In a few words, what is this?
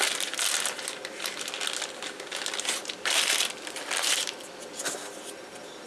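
plastic bag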